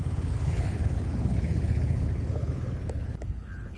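Motorcycle engine running as the rider pulls away, fading over the last second or so. Two short clicks about three seconds in.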